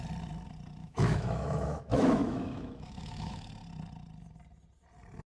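Cheetah growling: two loud snarls about a second apart, then lower rumbling growls that fade before the sound cuts off abruptly near the end.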